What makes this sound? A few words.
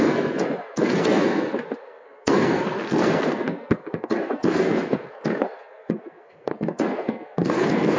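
fireworks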